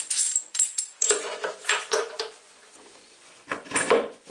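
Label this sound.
workshop tools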